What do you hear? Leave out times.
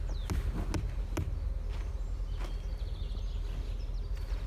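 Tent peg being driven into the ground with a mallet.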